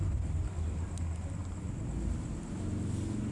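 A pause between speech holding a low, steady rumble of background noise, with a faint steady high tone and a single faint tick.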